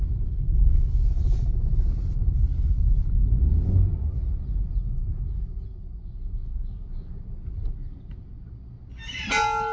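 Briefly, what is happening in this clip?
Car cabin rumble of road and engine noise while driving, fading out.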